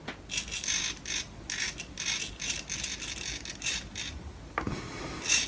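Small hobby servo motors of a 3D-printed robot arm whirring faintly in short, irregular bursts as the arm moves. The accelerometer-controlled servo makes small corrections to keep the end bracket level. A light knock comes about four and a half seconds in.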